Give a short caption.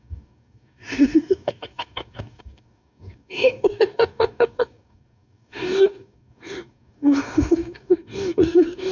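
A person laughing hard in repeated bouts of rapid ha-ha pulses.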